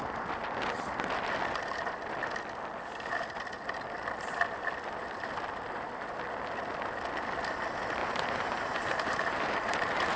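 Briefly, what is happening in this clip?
Mountain bike rolling along a gravel road.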